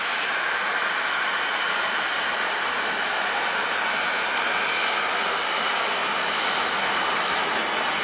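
Steam locomotive rolling slowly past with a steady hiss and a thin high whine, without exhaust beats.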